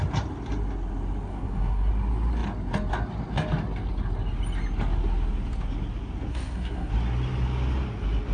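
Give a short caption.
Cat 312B hydraulic excavator's diesel engine working hard as it digs earth, with several sharp knocks from the bucket in the soil.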